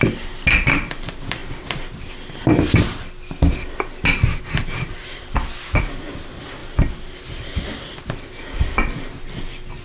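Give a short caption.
Wooden rolling pin rolling out pie dough on a floured counter: a soft rubbing as the pin is pushed back and forth.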